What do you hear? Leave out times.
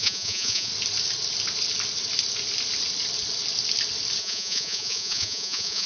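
Car wash water spray hitting a surface, a steady unbroken hiss with fine spatter, and a faint steady hum beneath.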